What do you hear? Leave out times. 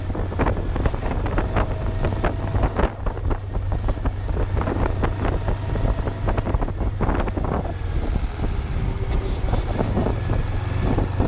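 Kawasaki GPz250 Belt Drive's parallel-twin engine running as the motorcycle is ridden along a road, its pitch drifting up and down with the throttle, under steady wind noise buffeting the microphone.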